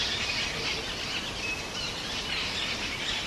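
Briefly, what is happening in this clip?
Birds chirping in a dense chorus of many short, overlapping calls over a steady outdoor background hiss.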